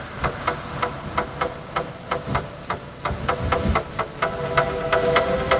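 A quiet, regular ticking, about four ticks a second, joined about four and a half seconds in by faint steady tones.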